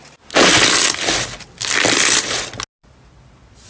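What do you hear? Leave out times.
Clear slime pressed through a wire cooling rack and pulled against the wires, with three loud bursts of crackling and squelching between quieter crackles.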